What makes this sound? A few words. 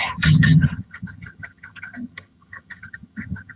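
keyboard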